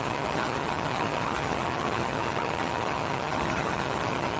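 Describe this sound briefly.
Steady in-flight aircraft noise heard from inside the aircraft: a dense rush of airflow and engine drone with a faint steady whine.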